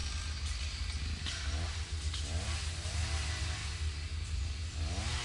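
Chainsaw engine revving up and down over and over, starting about one and a half seconds in, over a steady low rumble.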